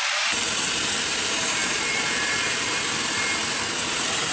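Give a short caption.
A handheld power tool whines, its pitch rising and falling. After an abrupt cut there is a diesel truck engine idling steadily.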